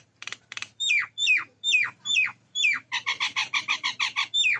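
Common myna calling: a few short harsh notes, then a string of about six loud whistles each falling steeply in pitch, then a fast run of about a dozen repeated notes, and one more falling whistle near the end.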